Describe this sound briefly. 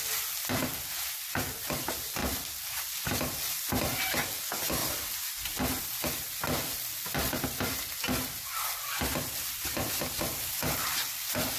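Spiced clam meat sizzling in a nonstick frying pan as it dry-fries.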